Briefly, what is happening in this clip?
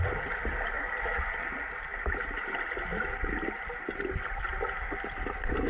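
Underwater sound picked up by a camera: a steady wash of water noise with a faint steady hum and low rumble.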